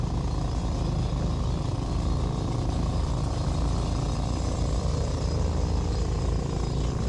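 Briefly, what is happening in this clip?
Honda 125cc motorbike riding over a loose gravel and rock track, its small engine running under heavy wind buffeting on the camera microphone, with stones rattling.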